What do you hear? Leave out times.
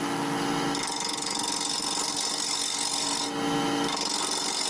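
Wood lathe running with a hand-held turning chisel cutting a spinning wooden spindle: a steady motor hum under a dense scraping hiss of the cut.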